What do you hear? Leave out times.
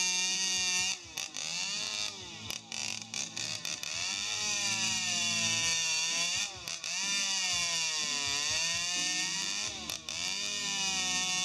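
Two-stroke chainsaw running at high revs as it carves into a wooden log, its pitch rising and falling as the chain bites and frees, with a few brief letups of the throttle.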